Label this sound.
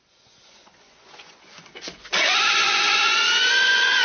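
electric drill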